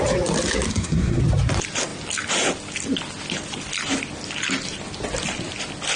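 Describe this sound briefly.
Piglet's small scuffling noises: scattered clicks and crackly rustles as it trots on a hard floor and roots in bedding.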